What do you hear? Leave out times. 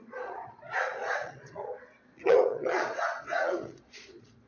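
Shelter dogs barking over and over.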